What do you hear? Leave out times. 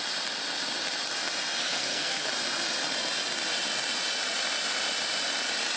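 Cube Fireworks Volcanic Flow cone fountain burning: a steady, loud hiss as it sprays a column of sparks.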